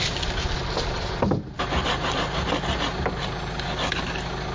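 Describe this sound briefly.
Tractor engine idling steadily, with scattered knocks and scrapes of wood as oak rounds are pried at and shoved across a trailer bed.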